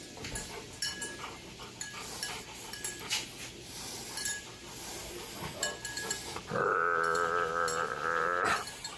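Siberian husky puppy mouthing a hand in play, with small clicks and scuffles. About six and a half seconds in it gives a loud, wavering, drawn-out vocal call that lasts about two seconds.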